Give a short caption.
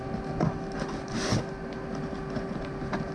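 A cardboard shipping box being handled and worked open by hand: scattered taps, knocks and scrapes, with a few sharper knocks, over a steady faint hum.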